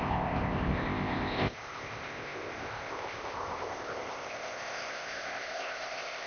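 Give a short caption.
A 2015 Nissan X-Trail's four-cylinder engine idling steadily, heard as an even mechanical hum.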